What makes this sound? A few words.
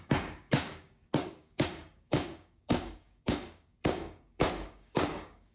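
hammer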